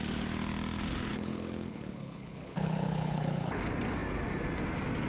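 Small single-cylinder go-kart engines running at a steady speed. About three seconds in, the sound jumps abruptly to a louder, rougher engine note as the karts drive on.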